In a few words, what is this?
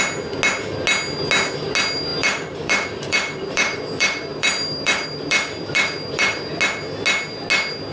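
hammer and anvil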